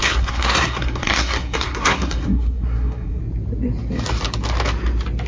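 Clear plastic bag crinkling as it is handled, in irregular bursts that are densest over the first two seconds, then sparser rustling of packaging near the end, over a steady low hum.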